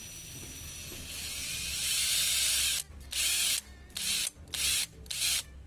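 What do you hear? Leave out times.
Cordless drill driving a self-drilling screw through a plastic motorcycle fender extension.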